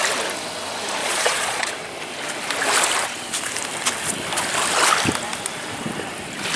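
Small waves washing onto a sandy Black Sea beach: a hiss of surf that swells and fades about every two seconds.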